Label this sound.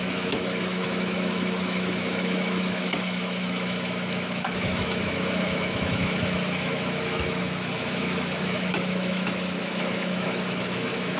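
dough slapping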